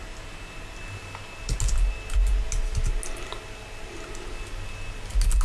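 Computer keyboard being typed on in short bursts of key clicks.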